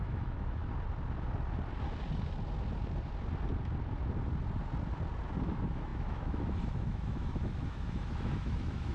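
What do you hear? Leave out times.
Wind rushing over a GoPro's microphone while riding a road bike: a loud, steady low rumble, with a faint steady tone above it.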